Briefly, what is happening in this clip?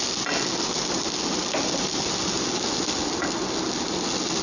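Broccoli florets with chopped onion and garlic sizzling steadily in oil in a nonstick pan, stirred with a wooden spatula that taps against the pan now and then.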